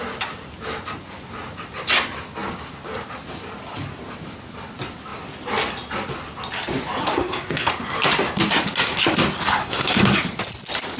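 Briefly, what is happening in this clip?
Two dogs, an adult golden retriever and a puppy, playing and tussling, with short whines and growls in irregular bursts.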